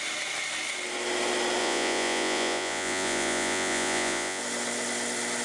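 Shop power tools running steadily: a band saw cutting a small block of teak in half, then a belt sander. The motor's tone shifts a couple of times.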